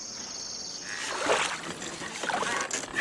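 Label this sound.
oars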